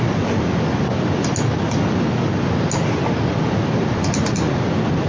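Computer mouse clicking, a few scattered clicks and then a quick run of four about four seconds in, over a steady low background hiss.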